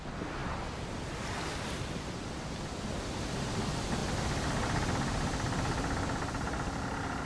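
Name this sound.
ocean waves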